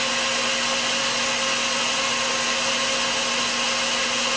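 A steady hiss with a faint hum running under it: constant background noise, with no distinct event.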